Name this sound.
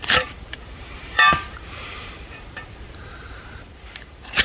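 ferro rod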